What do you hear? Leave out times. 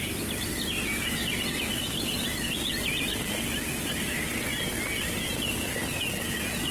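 Outdoor ambience of many small birds chirping and twittering, with a steady background hiss.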